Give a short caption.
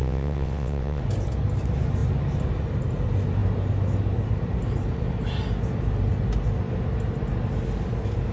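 Steady low drone of a heavy goods vehicle's engine and road rumble, heard inside the cab while the lorry drives along a motorway.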